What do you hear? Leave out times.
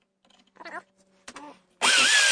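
Homemade mini lathe driven by an electric drill, running with a steady high motor whine while a hand chisel scrapes the spinning horn blank during rough shaping.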